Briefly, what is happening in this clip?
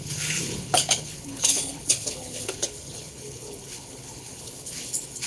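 Boiled chicken intestines (isaw) deep-frying in hot oil in a wok, sizzling steadily.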